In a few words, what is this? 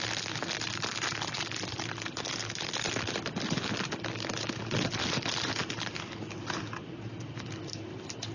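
plastic bag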